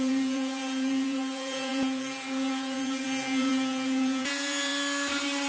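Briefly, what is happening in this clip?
Electric palm sander running on a wooden block: a steady motor hum that steps slightly in pitch a few times.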